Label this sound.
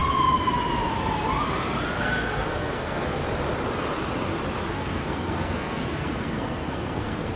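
siren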